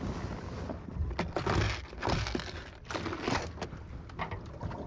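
Gear being handled on a boat deck: an irregular run of knocks, clicks and rustles, with the loudest knocks about two and three and a half seconds in.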